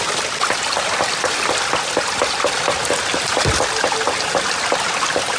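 Small stream trickling over stones, with irregular water drips and plinks several times a second, and one sharper knock a little before three and a half seconds in.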